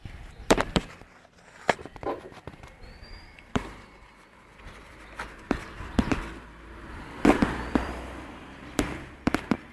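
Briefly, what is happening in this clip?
Irregular sharp clicks and knocks, a dozen or so spread through the stretch, some in quick pairs.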